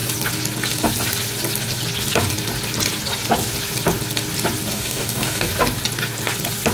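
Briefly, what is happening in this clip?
Eggs and crumbled chorizo sizzling faintly in a nonstick frying pan while a plastic spatula scrambles them, with frequent small clicks and scrapes against the pan over a steady low hum.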